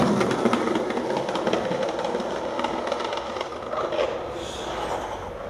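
Skateboard wheels rolling fast downhill on rough pavement: a steady rumble with rapid clicking over cracks and grit, slowly fading over the last few seconds.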